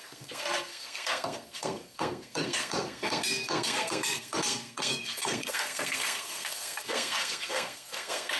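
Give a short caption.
Hand hammer knocking on concrete-block masonry in many irregular blows.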